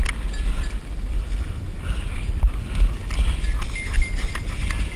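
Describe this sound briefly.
Footsteps and rustling through tall dry grass over a low rumble.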